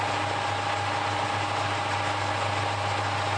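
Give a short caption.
Harrison L5 metal lathe running at a steady spindle speed during a turning pass on bar stock, with a steady whine from its drive.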